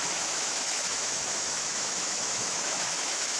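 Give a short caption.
Small waves washing gently on a pebble beach, under a steady high-pitched hiss.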